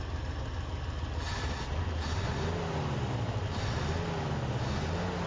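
1970s Ford F750 grain truck's carbureted engine running. From about one and a half seconds in, its speed rises and falls about once a second, with bursts of hiss. With the ignition timing advanced, it no longer pops back through the intake.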